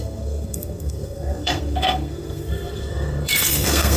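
A few light metallic clinks against a steel mixing bowl. About three and a half seconds in, a wire whisk starts beating cake batter fast in the bowl, a loud, continuous whisking noise.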